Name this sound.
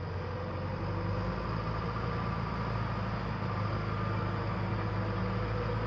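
backhoe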